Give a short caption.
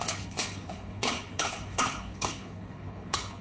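Metal spoon clinking against the side of a stainless steel pot while a noodle salad is stirred.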